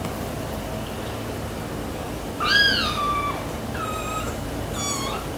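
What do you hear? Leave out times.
Kittens mewing.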